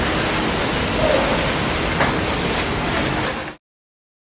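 Propeller wash of a ferry churning the water in its dock slip, a steady rushing of water with a faint low engine hum beneath. The sound cuts off suddenly about four seconds in, leaving silence.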